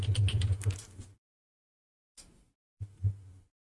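Computer keyboard typing: a quick run of keystrokes in the first second or so, then two short, fainter bursts of keys in the second half.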